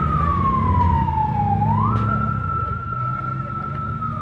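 Emergency vehicle siren wailing, over a low rumble. About two seconds in, after a slow slide down, its pitch jumps quickly back up and holds high, then starts to slide down again near the end.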